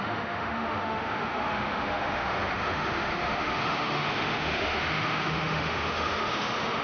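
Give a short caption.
Pierce tiller ladder fire truck responding.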